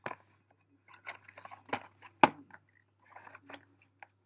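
Handling noises: a cardboard box of washable kids' paint and plastic packaging are picked up, shuffled and set down on a wooden floor, giving a run of clicks, knocks and rustles, with one sharp knock about two and a half seconds in.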